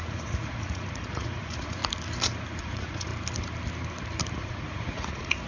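Dog gnawing on a long rawhide chew: scattered sharp clicks and crunches of teeth on the hard chew, over a steady low hum.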